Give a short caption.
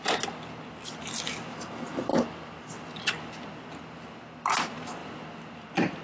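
Light clicks and knocks of hands working a fuel hose and its clamp onto a fitting of a truck's auxiliary power unit: four sharper knocks spread out, with small ticks between.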